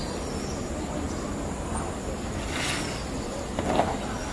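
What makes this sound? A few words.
ambient noise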